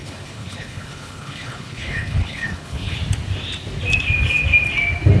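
Small birds chirping in short, high calls from about one and a half seconds in, over a run of low muffled thuds, the loudest of them near the end.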